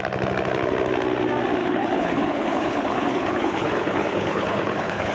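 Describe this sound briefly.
Bell AH-1S Cobra attack helicopter flying aerobatic manoeuvres overhead: its single turboshaft engine and two-blade main rotor run loud and steady. The pitch glides up and down as the helicopter banks, climbs and passes.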